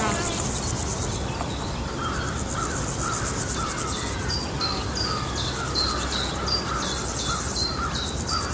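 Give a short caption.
Crickets and other insects chirping in a steady chorus.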